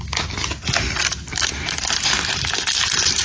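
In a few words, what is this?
foil wrapper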